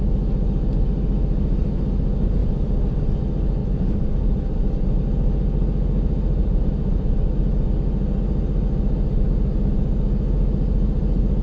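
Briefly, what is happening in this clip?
Direct-injection 12-cylinder DML30HSJ diesel engine of a KiHa 182-500 railcar working steadily under power, heard inside the passenger cabin. The hydraulic transmission is in torque-converter drive as the train climbs a steep grade at about 60 km/h.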